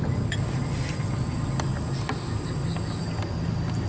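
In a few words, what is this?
chopsticks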